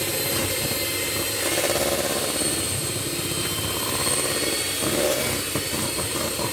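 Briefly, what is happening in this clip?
Kenwood electric hand mixer running steadily, its beaters churning cake batter in a stainless steel bowl.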